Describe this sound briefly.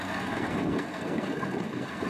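Kubota DC70 Plus combine harvester's diesel engine running steadily as the machine cuts rice.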